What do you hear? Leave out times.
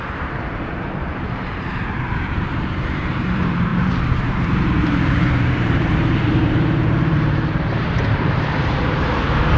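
Heavy diesel truck engine running on a highway over tyre and road noise.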